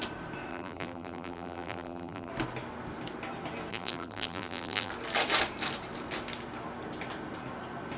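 Trading cards being handled and shuffled: scattered light clicks and taps, with a short rustling, sliding burst about five seconds in.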